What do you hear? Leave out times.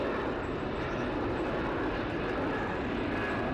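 Airbus A380 airliner's four jet engines at take-off power as it climbs away: loud, steady engine noise.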